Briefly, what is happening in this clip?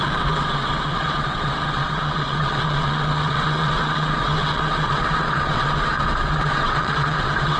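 Suzuki Intruder VS700's V-twin engine running steadily, a low drone that holds an even pitch throughout.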